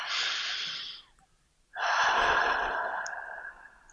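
People taking a slow breath together into a close microphone. An inhale ends about a second in, and after a short pause comes a long exhale, the loudest part, which fades away.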